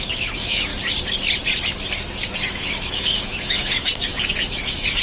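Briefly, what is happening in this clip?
Many small birds chirping together in a tree, a dense, unbroken chatter of overlapping calls.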